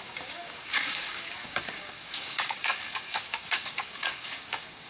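Machete striking a green bamboo pole, a run of sharp knocks about two to three a second, as the side shoots are trimmed off. A brief rustling rush comes just over half a second in.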